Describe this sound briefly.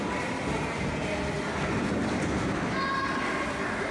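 Busy ice rink ambience: a steady rumble and scrape of ice-skate blades gliding over the ice, with skaters' voices mixed in.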